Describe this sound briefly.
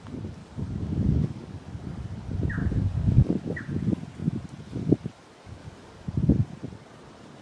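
Hiker's footsteps on a sandy, rocky bush track.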